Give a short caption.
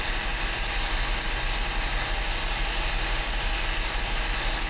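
Hot air rework station blowing a steady hiss while it reflows the solder under a replacement TriStar charging chip on an iPhone logic board.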